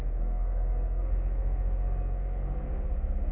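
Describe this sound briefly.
Kia Morning's gasoline engine idling, heard from inside the cabin.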